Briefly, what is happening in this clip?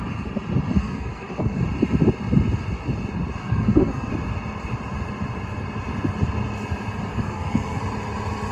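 John Deere 4955 tractor's six-cylinder diesel engine running steadily under load as it pulls an air drill, a low even drone with a few brief thumps.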